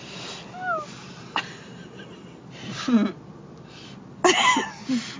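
Breathy, wheezing laughter and short exhales, with a louder sneeze-like burst of laughing about four seconds in.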